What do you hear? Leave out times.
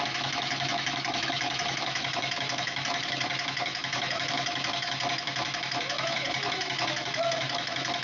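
Home-built beer-can gamma Stirling engine running steadily, its pistons and crank linkage clattering in a fast, even rhythm, with a steady hum underneath.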